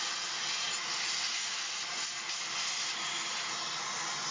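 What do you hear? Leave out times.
Vacuum cleaner running steadily, its hose nozzle sucking dust and fluff out of a graphics card's heat sink fins and cooling fan.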